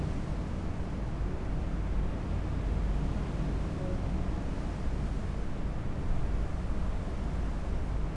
church, migojnice, slovenija - arched atrium
night sonic scape, full moon, strong wind all around, from within the atrium
Griže, Slovenia, 15 February 2014